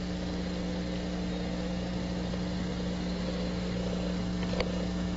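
Domestic cat purring steadily and quietly over a constant low electrical hum, with a small click near the start and another near the end.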